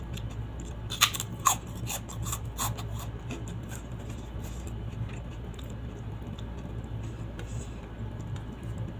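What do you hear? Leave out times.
Close-miked hand-eating sounds: fingers picking up rice and food from a plate and soft mouth and chewing sounds.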